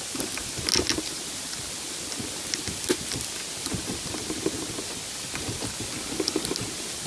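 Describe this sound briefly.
Lock picking in a brass Brinks padlock: a short hook working the pin stack under a tension tool, with faint scraping in the keyway and four small sharp clicks spread through.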